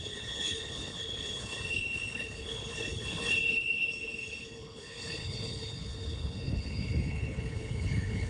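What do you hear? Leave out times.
Intermodal freight train's steel wheels squealing against the rails as the cars roll through a tight curve.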